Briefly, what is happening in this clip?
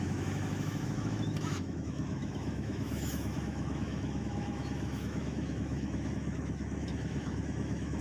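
A car's engine and road noise heard from inside the moving cabin, with the side window open.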